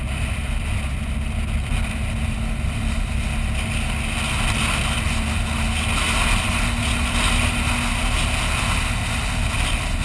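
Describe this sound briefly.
A vehicle driving along beach sand: a steady low rumble of engine and tyres.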